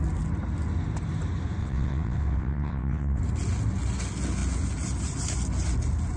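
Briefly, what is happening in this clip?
Steady low rumble inside a car cabin.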